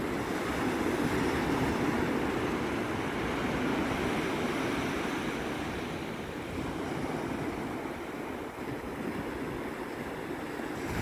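Ocean surf breaking and washing up a sandy beach in a steady wash of noise. About three-quarters of the way through a low rumble joins in.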